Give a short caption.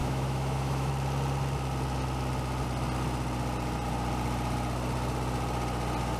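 Freshly rebuilt 1641 cc VW Type 1 air-cooled flat-four running on a bench stand at a steady idle.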